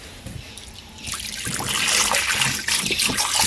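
Water from a hose running and splashing into a tub as it fills, growing louder about a second in, with a few faint knocks.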